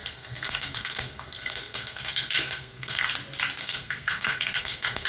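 Mustard, cumin and sesame seeds crackling and popping in hot oil in a small tempering pan: a steady, irregular run of sharp pops, several a second.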